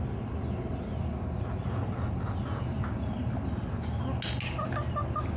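A hand-held training clicker clicks twice in quick succession about four seconds in, marking a small step by the horse. A few short clucks from chickens follow, over a faint steady low hum.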